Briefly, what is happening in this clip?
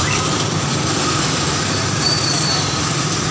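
Steady low rumble of busy street traffic.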